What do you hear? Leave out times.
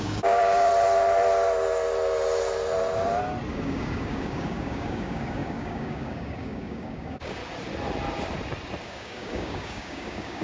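Trains running on the rails.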